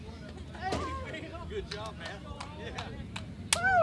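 Several people talking and calling out at a distance from the microphone, with one louder shout just before the end, over a low steady hum.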